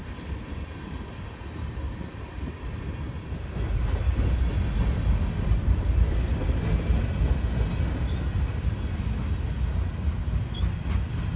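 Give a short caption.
Freight train cars of a mixed manifest rolling past.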